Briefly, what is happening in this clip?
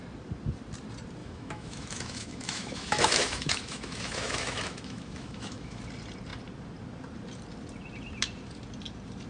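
Backyard ambience.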